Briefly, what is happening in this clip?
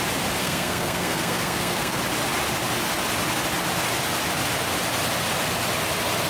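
Steady rushing hiss of flowing hot spring water, even and unbroken throughout.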